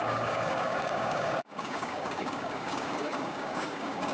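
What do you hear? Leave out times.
Engine of a vintage cable-operated power shovel running steadily as the machine swings its dipper.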